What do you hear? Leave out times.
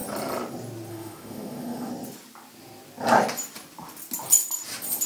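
Dogs growling in play during a rope tug-of-war.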